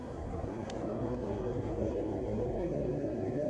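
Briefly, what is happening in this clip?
Steady rushing of creek water pouring over a low dam, loud and even, with a few brief dips.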